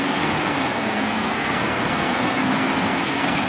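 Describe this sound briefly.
Mazda CX-90's 3.3-litre turbocharged straight-six under hard acceleration, heard from outside the car under a loud rush of wind and tyre noise on the road.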